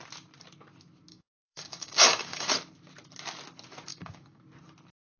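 Foil trading-card pack wrappers of Panini Mosaic NBA hobby packs crinkling and tearing as they are pulled open by hand, in uneven rustles with the loudest about one and a half to two and a half seconds in.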